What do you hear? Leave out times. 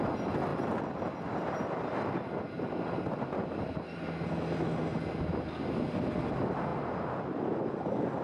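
De Havilland Canada Dash 8-300 twin turboprop's engines running at takeoff power, a steady broad rumble, as it rolls down the runway and lifts off.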